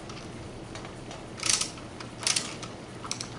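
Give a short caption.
Small plastic and metal parts of a Traxxas Rustler RC truck clicking and rattling under a hex driver as the shocks are screwed onto the chassis, in irregular bursts of sharp clicks.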